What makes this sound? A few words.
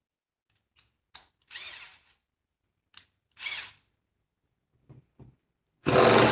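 power drill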